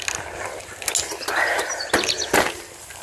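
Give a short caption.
Bicycle ride recorded on a handheld camera.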